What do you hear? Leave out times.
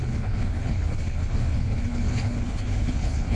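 Steady low rumble of a bus's engine and road noise, heard from inside the cabin, with a few faint clicks.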